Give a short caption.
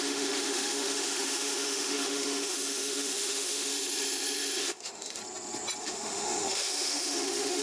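Vertical bandsaw cutting through a steel plate, running steadily.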